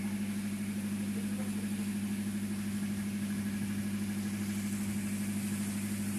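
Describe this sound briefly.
A boat's engine running steadily at idle: a low, even hum with a fast regular throb.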